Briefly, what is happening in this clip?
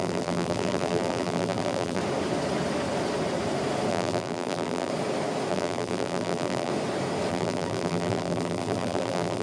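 Steady jet airliner cabin noise while taxiing, the hum of the engines and the air conditioning heard from inside the cabin, with a faint steady whine.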